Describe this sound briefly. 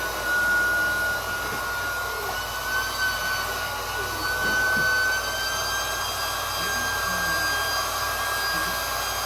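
Small portable electric air pump running steadily with a high whine, inflating an inflatable kayak.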